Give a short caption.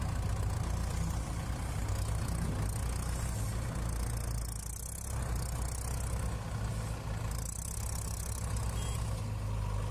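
Diesel engines of a Mahindra 585 DI tractor and a JCB backhoe loader running steadily.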